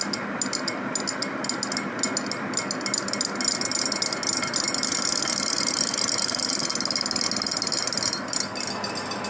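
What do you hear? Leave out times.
Small battery-powered toy fish swimming in a glass bowl of water, their motors giving a rapid buzzing rattle.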